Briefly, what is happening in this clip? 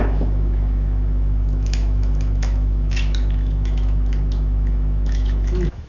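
An egg being cracked and its shell pulled apart by hand over a glass bowl.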